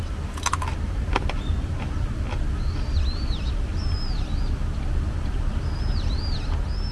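A small bird chirping a run of short, high, arched notes in loose groups, starting about three seconds in, over a low steady rumble; a couple of faint clicks come near the start.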